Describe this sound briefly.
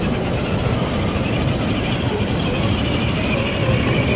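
Gmade GS02F Buffalo 1/10-scale RC crawler driving through a shallow creek: a steady whir from its motor and gears.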